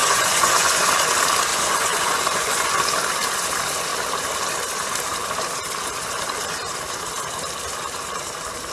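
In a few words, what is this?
sizzling pan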